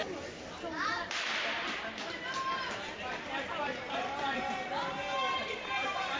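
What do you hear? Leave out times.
Starting shot for a short-track speed skating race.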